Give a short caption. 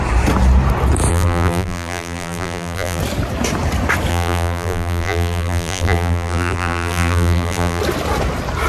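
Outdoor ambience on a walk.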